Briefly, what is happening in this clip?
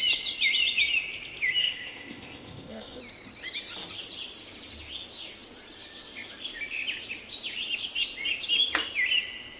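A busy chorus of small birds chirping and trilling without a break.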